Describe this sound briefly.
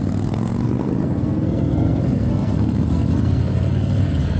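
Motorcycle engines running on the move, heard from a camera mounted on the riding vehicle with wind noise.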